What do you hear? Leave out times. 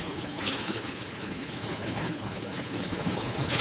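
Fruit-handling machinery running.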